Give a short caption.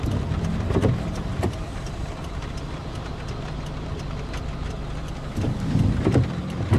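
Car cabin noise while driving on a wet road: a steady low engine and road rumble with tyre hiss.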